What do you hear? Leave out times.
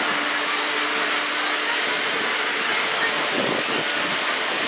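Diesel engine of a large New Holland farm tractor running steadily under heavy load as its tyres churn through deep mud.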